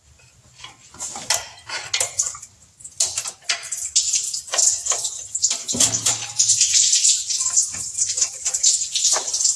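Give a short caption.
Irregular metallic clinks, taps and rattles of tools and engine parts being handled during an engine teardown.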